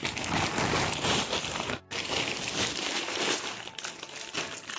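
Plastic food packets and a woven plastic sack rustling and crinkling as they are handled and unpacked, with a brief cut-out about two seconds in.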